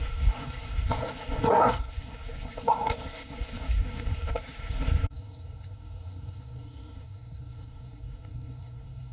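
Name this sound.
chopping and fire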